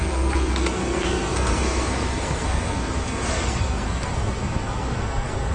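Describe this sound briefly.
Steady low rumble of vehicle noise, with a few faint clicks.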